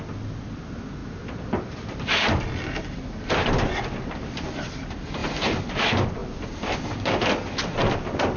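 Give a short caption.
Scattered, irregular knocks, clunks and rustles of a person moving about a small attic room and handling objects, including a framed canvas.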